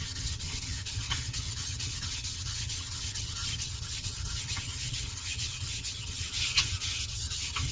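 Wet/dry sandpaper, around 800 grit, rubbing steadily over a boat hull's oxidised metal-flake finish in wet sanding, a continuous scratchy hiss.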